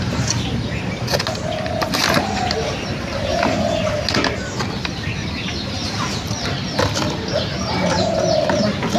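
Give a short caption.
A bird calling in short repeated notes in the background. A few sharp knocks break in as plastic cups are set down on concrete.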